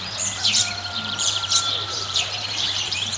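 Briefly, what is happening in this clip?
Many songbirds chirping and singing together, a dense chorus of short high-pitched chirps.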